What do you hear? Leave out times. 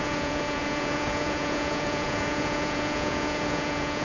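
Electric motor and propeller of an FPV model aircraft running at a steady cruise pitch, with wind rush, as heard from the aircraft's onboard camera.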